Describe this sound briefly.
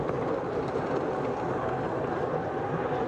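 Racing jet skis running at speed on the course: a steady, unbroken engine drone.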